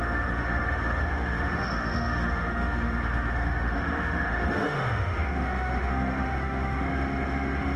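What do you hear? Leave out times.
Triumph Daytona 675R's inline three-cylinder engine idling.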